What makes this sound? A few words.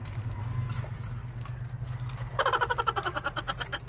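chicken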